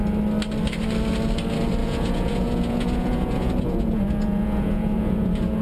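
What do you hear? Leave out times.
Peugeot 106 Group N rally car's engine heard from inside the cockpit, run hard at high revs along the stage.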